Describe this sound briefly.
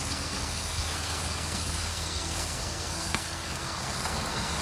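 Steady rustling noise of someone moving through dense undergrowth.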